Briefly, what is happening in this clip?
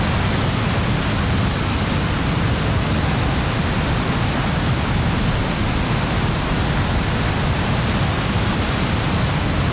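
Heavy rain falling steadily: a dense, even hiss with a strong low rumble beneath it.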